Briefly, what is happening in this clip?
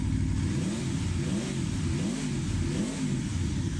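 Aprilia Tuono V4 motorcycle's V4 engine idling.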